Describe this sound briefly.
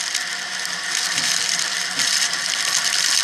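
Harvest machinery running close to the microphone during the rapeseed harvest: a dense, continuous mechanical clatter of fine rattles and clicks over a steady whine.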